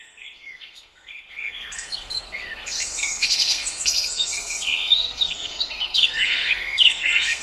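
Several small birds singing and chirping, a busy mix of quick high calls and whistled glides, faint at first and louder from about a second in.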